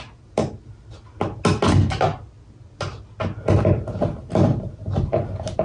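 Handling noise of a transducer mounting bracket and its screws being fitted against a plastic kayak hull: an irregular run of small knocks and clicks, a couple a second.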